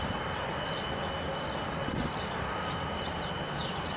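Open-air ambience: a steady low rumble and hiss with a thin steady high whine, and short high bird chirps scattered throughout from the trees below.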